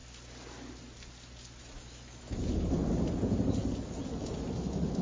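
Steady rain hiss with scattered drop ticks. A loud, low rumble of thunder sets in suddenly about two and a half seconds in and rolls on until near the end.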